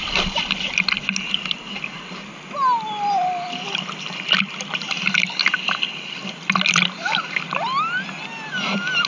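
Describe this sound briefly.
Sea water splashing and sloshing around a swimmer, in short irregular splashes.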